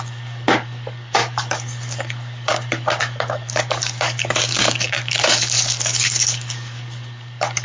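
Foil trading-card pack wrapper crinkling as the pack is torn open and the cards slid out and handled, with many sharp clicks and rustles. There is a denser burst of crinkling a little past the middle. A steady low hum runs underneath.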